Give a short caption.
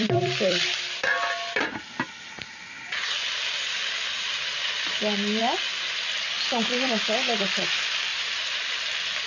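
Cauliflower florets sizzling as they fry in oil in a kadai, with a spatula stirring them and scraping and clicking against the pan.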